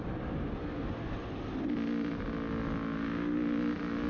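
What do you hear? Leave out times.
Dirt bike engine running under load on a trail, its pitch rising and falling again and again as the throttle is opened and eased off.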